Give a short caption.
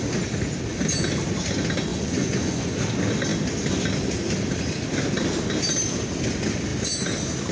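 Freight train of boxcars rolling past close by: a steady rumble and rattle of steel wheels on the rails, with a few brief high wheel squeals.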